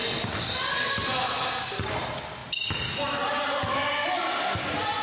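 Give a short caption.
Basketball game on a hardwood gym floor.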